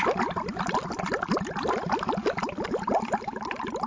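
Water bubbling: a dense, steady stream of small bubbles, many a second.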